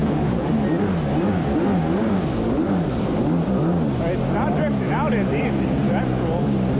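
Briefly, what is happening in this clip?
Two-stroke twin engine of a 1998 Kawasaki 750 SXI Pro stand-up jet ski running under way.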